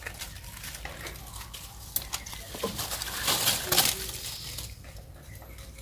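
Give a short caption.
Macaques shifting on dry leaves and rock: scattered rustling and small clicks.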